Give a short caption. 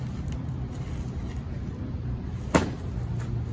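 A steady low motor hum, with a few sharp knocks.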